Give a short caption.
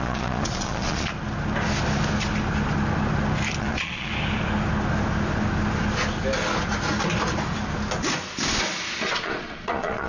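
Workshop sound under a vehicle on a hoist: a steady low hum with scattered clicks, clinks and knocks of hand tools and fasteners on the truck's metal underside.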